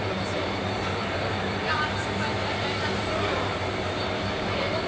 Tunis Centre, Tunis, Tunesien - tunis, main station, two trains
Standing between two train tracks at the main station. A long recording of two old trains standing at the tracks of the terminus with running engines making funny air release sounds. A third train arrives slowly driving backwards. A train service engineer positions some metal poles at the train track.
international city scapes - social ambiences and topographic field recordings